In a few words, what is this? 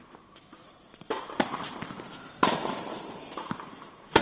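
tennis ball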